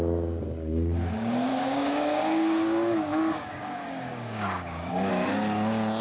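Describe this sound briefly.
Race car engines at full throttle, revving up through the gears and dropping between shifts and lifts as several cars pass in turn, with sudden changes where passes are cut together.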